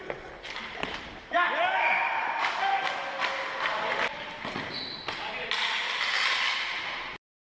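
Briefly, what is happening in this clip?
Floor hockey play in a gym: sharp clacks and knocks of plastic stick blades striking the ball and each other, with players' shouts and calls across the court.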